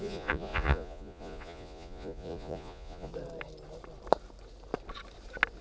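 Footsteps on a dirt path with several scattered sharp clicks, over faint voices in the background.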